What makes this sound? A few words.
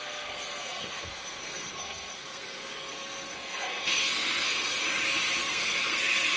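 vacuum cleaner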